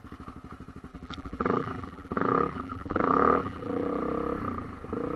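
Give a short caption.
Honda CRF250L dual-sport motorcycle's single-cylinder four-stroke engine running at low speed, the revs rising and falling over rough rock.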